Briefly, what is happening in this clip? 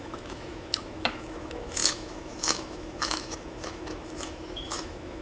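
Close-miked eating sounds: chewing and small mouth clicks, irregular and scattered.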